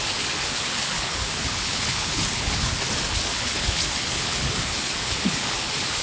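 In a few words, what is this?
hiss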